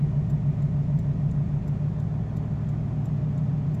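Steady road and engine drone of a car at highway speed, heard from inside the cabin, with the faint regular ticking of the hazard-light flasher.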